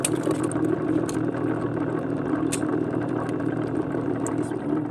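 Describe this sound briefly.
A small engine running steadily.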